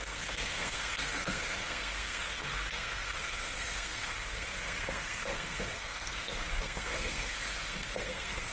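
Lamb pieces sizzling and frying in oil with onion and garlic in a pot, stirred with a wooden spoon that clicks and taps against the pot now and then.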